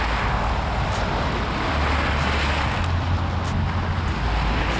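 Small waves washing against a rocky shoreline, the wash swelling and easing every second or two, with wind rumbling on the microphone.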